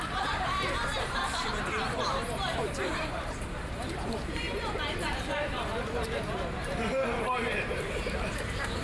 Taipei Cinema Park - Plaza
Students and people on the square, Chatting and rest of the public, Group of young people are practicing skateboard and dance, Binaural recordings, Sony PCM D50 + Soundman OKM II